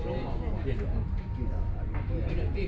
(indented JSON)
{
  "title": "Liyu (Carp) Mountain Park, Taitung - in the Park",
  "date": "2014-01-16 10:52:00",
  "description": "Dialogue among the elderly, Singing sound, Old man playing chess, Binaural recordings, Zoom H4n+ Soundman OKM II ( SoundMap2014016 -6)",
  "latitude": "22.75",
  "longitude": "121.14",
  "timezone": "Asia/Taipei"
}